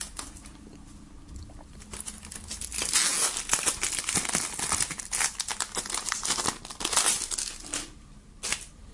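Plastic shrink-wrap film being slit with a knife at its seal and pulled off a CD jewel case: a few small clicks at first, then about six seconds of dense crinkling and tearing as the film comes away.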